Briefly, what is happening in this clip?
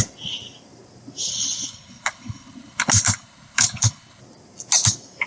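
Clicking of a computer keyboard and mouse.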